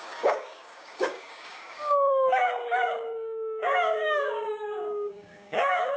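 Two short sharp barks, then a dog howling: long drawn-out howls that slide slightly down in pitch, with a short break before a new howl starts near the end.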